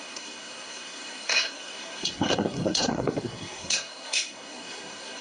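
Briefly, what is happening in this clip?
A metal spoon clinking and tapping against a plate while eating: about a dozen sharp, irregular clicks.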